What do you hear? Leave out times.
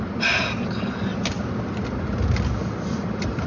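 Steady hum of a car's air conditioning running inside the closed cabin.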